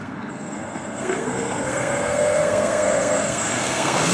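RC model Yak aerobatic plane's motor and propeller spinning up for takeoff. The pitch rises from about half a second in and levels off near the end as the plane rolls down the runway.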